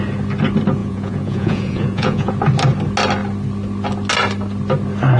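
A few sharp, scattered clicks and small knocks as hands handle the laser tube's high-voltage cable and its fitting on the glass tube, over a faint steady low hum.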